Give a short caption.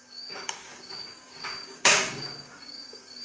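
A serving spoon clinking and scraping on a glass serving plate as salad is dished out.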